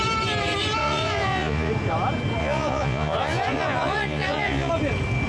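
A plastic stadium horn blown in one long, slightly wavering note that stops about one and a half seconds in, followed by a crowd of men shouting and talking over a steady low rumble.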